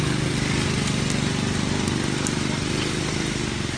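An engine running steadily: a low, evenly pulsing hum that grows slightly quieter towards the end.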